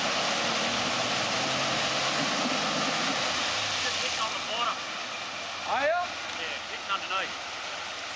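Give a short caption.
Nissan Patrol 4WD engine revving, with a wheel spinning and churning through deep mud and water.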